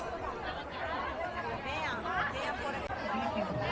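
Close conversation in a woman's and a man's voices over the steady chatter of a crowd of people at surrounding tables.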